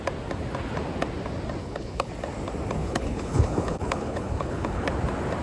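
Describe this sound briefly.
Wooden drumsticks playing paradiddles (right-left-right-right, left-right-left-left) as sixteenth notes on a rubber drum practice pad, at a brisk even tempo.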